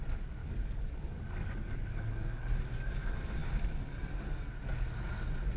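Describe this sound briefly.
Car engine running at varying revs, rising and falling as the car is driven and drifted on ice, with tyre and wind noise, heard from inside the cabin.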